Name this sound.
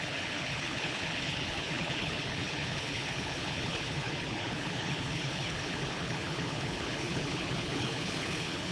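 jet engine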